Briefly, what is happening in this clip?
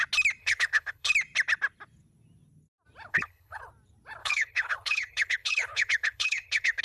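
Grey francolin calling.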